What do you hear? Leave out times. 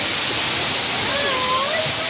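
A tall waterfall cascading down a rock face: a steady, even rush of falling water that holds the same level throughout.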